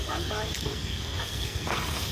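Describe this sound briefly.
Metal tongs clicking now and then against a wire grill rack as quail and pork skin are turned over charcoal. Chickens cluck at times in the background.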